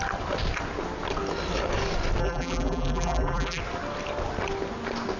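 Close-miked eating by hand: wet chewing and mouth smacks, with sticky clicks of fingers gathering rice, cassava leaves and smoked beef into a mouthful. The handful goes into the mouth near the end.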